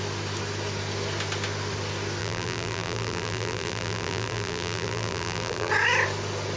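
A four-week-old Bengal kitten gives one short, wavering mew about five and a half seconds in, and starts another at the very end, over a steady low hum.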